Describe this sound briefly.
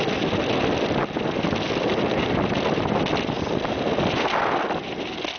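Wind rushing over a bike-mounted camera's microphone, mixed with tyre noise, as a mountain bike rolls along a tarmac road.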